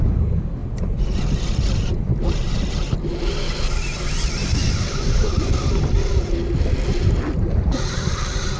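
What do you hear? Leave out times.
Wind buffeting the microphone over open sea, with a higher hiss of wind and water that comes and goes several times.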